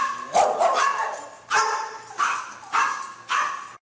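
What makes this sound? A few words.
dog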